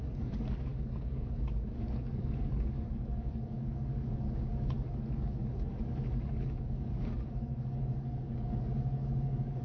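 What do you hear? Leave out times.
Scania K440 coach's six-cylinder diesel engine running under load with a deep rumble.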